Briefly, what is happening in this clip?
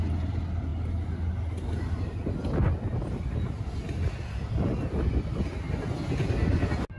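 Air horn of two GE ES44AC diesel locomotives sounding several blasts as the freight train approaches.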